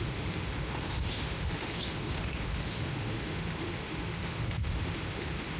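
Butterflied dorado sizzling on a wire grill over charcoal, a steady hiss with scattered light crackles. A bird chirps a few short high notes between a half and two and a half seconds in.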